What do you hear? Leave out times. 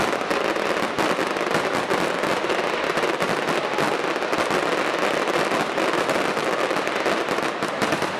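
Aerial fireworks display firing a continuous barrage: shells bursting and dense crackling with no break.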